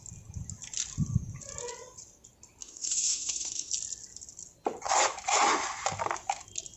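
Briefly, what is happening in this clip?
A hand scooping crumbly potting soil from a plastic tub and sprinkling it over seed cups: gritty rustling and crunching in several short bursts.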